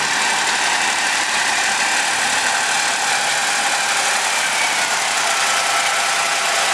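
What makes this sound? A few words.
tractor engine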